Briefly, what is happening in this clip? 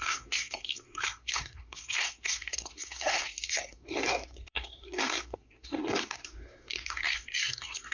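Close-miked eating sounds: biting and chewing.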